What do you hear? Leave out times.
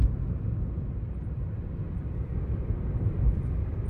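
Steady low rumble of road and engine noise inside a moving car's cabin.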